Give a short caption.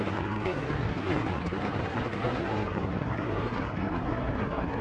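Steady, loud rush of airflow over the microphone of a camera mounted on an aircraft in flight.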